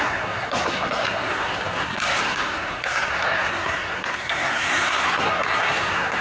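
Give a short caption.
Ice hockey skates carving and scraping across the ice in waves, with frequent sharp clacks of sticks hitting pucks.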